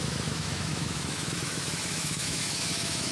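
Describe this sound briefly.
Street traffic of motorcycles and cars driving past close by, one after another, engines running over a steady drone. The passes swell and fade.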